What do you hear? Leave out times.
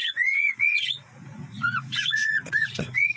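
Cockatiel whistling and chirping.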